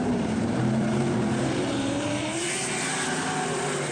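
Dirt-track racing truck engines running hard around the oval. The pitch climbs as a truck accelerates past, with a brief burst of hiss about two and a half seconds in.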